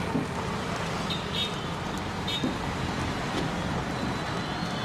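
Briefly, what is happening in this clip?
Steady road-traffic noise.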